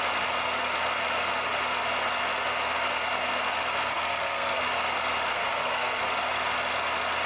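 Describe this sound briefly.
A steady, unchanging machine-like hum over an even hiss, with no distinct events.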